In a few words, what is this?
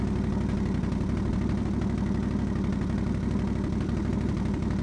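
ATV engine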